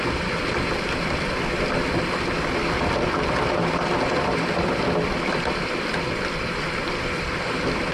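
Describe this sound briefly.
Steady rain falling during a thunderstorm.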